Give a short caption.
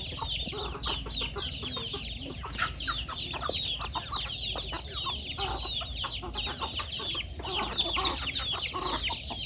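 Flock of chickens, a hen with half-grown chicks, feeding: a continual stream of quick high peeps mixed with soft clucks. A steady low rumble lies underneath.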